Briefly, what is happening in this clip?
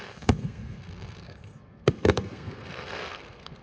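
Aerial fireworks bursting.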